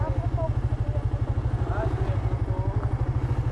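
Suzuki GSX-R150's single-cylinder engine idling, a steady rapid low pulse.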